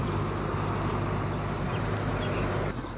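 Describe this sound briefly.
Engines of vintage cars driving slowly past one after another.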